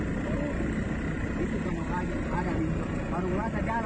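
The motorcycle engine of a bentor, a motorized pedicab, running steadily while riding, heard from the passenger seat with road noise. Faint voices are heard in the second half.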